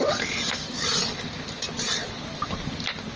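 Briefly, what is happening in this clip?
Kitchen knife slicing button mushrooms on a wooden cutting board.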